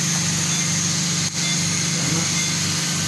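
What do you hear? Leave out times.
Steady machine hum with a constant high-pitched hiss, unchanging in level, from equipment running in the endoscopy room.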